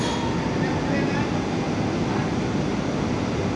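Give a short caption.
Loud steady rumble of heavy industrial machinery.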